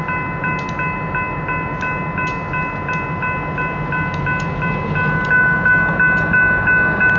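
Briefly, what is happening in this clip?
Steel locomotive wheels squealing on the track through a grade crossing.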